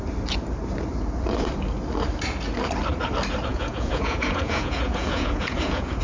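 Rottweilers panting, mixed with soft chewing and small wet mouth clicks as fruit is eaten.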